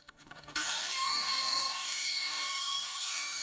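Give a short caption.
Hand plane shaving the curved edge of a pine bowl blank in fast scraping strokes, with two short pauses.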